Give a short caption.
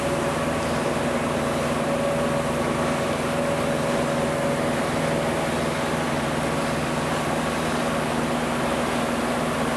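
Motorboat engine running steadily at one pitch, a constant hum with rushing water noise underneath.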